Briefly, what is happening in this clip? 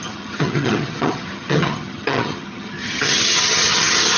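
A few short knocks as a plastic bucket is handled at the kitchen sink.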